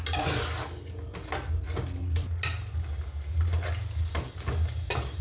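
Metal spoon scraping and clinking against the inside of a metal cooking pot while chicken stew is stirred, in a run of short irregular knocks. A steady low hum lies underneath.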